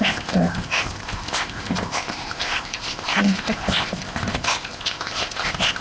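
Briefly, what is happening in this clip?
Rottweiler puppies chewing raw chicken: faint wet smacking and crunching clicks, with a few short low growls.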